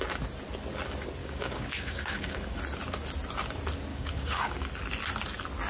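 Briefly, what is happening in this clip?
A person chewing crispy fried chicken pakoda, with faint chewing between irregular sharp crunches and mouth clicks.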